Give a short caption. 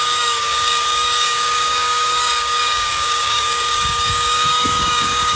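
Small electric rotary carving tool with a burr spins up and runs with a steady high whine as it grinds rotten wood out of a fig bonsai's hollowed trunk.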